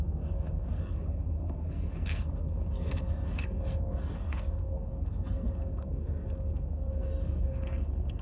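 A person eating: a fork scraping and tapping on a paper plate of rice, with chewing, over a steady low hum.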